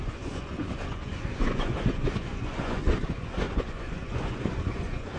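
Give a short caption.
KTM enduro dirt bike ridden along a rutted forest singletrack: the engine runs low under the constant clatter, with many knocks and rattles as the bike goes over bumps.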